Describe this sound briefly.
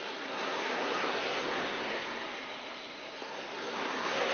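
Sea waves surging and washing.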